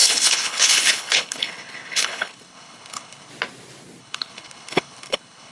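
Rustling and crinkling of a sheet of lined notebook paper being handled for the first two seconds or so, then quiet with a few small clicks.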